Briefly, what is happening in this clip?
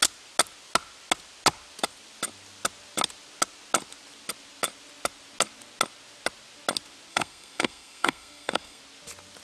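Hatchet chopping into a standing log.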